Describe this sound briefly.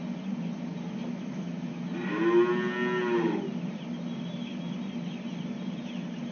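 Dairy calf mooing.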